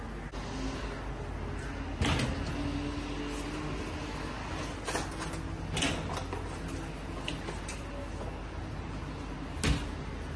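Kitchen cupboard doors being opened and shut: a few sharp knocks over a low steady hum. The loudest knock comes about two seconds in, and another comes near the end.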